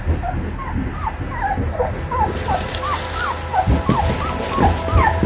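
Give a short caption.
Eighteen-day-old Lycan Shepherd puppies whimpering and squeaking.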